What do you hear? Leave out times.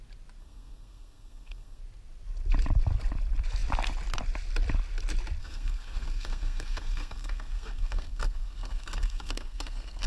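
A hooked mahi-mahi (dolphinfish) thrashing at the surface beside a plastic kayak: water splashing.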